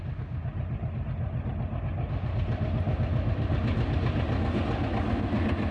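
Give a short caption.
A passenger train: first a locomotive approaching with a low, pulsing drone.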